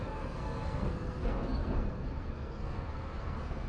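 Steady low rumble of heavy diesel machinery running, heard from inside a truck cab with its own engine off: the container handler setting the box onto the trailer.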